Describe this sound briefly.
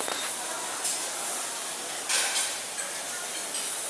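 Busy buffet dining-hall hubbub: crowd chatter in the background.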